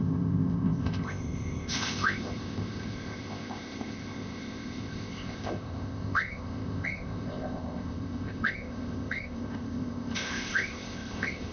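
A stopped Keifuku Randen tram's cab with a steady electrical hum, and two long stretches of hiss. Short high chirps, each dropping in pitch, repeat about nine times through the middle and end.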